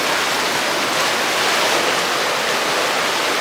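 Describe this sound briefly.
Greer Spring's outflow rushing fast over rocks in its spring branch: a steady sound of whitewater.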